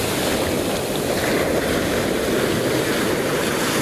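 Shallow surf washing in over the sand at the water's edge, a steady, even rush of foaming water around bare feet.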